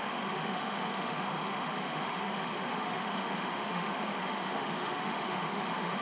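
Hand-held MAP gas torch burning with a steady hiss while its flame heats a copper pipe fitting for soldering.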